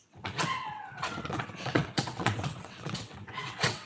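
Irregular clicks, knocks and rattles of a hand tool and plastic trim as screws are undone under a car's front bumper, with a brief squeak that falls in pitch about half a second in.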